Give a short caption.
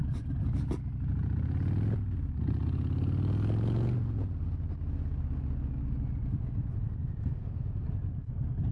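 Harley-Davidson V-twin motorcycle engine heard from the rider's seat.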